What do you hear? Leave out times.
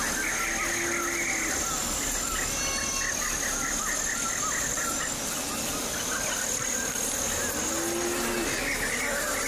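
Honey bees buzzing faintly and steadily around an opened hive box as a comb frame is lifted out, with repeated bird calls in the background.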